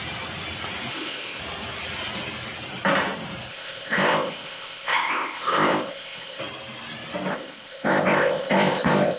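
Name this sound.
gas torch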